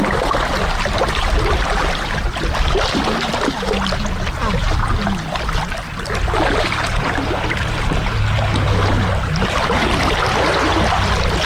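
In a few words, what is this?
sea waves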